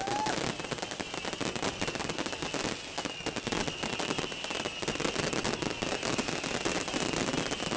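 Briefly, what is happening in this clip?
Fireworks crackling: a dense, continuous rattle of rapid small pops.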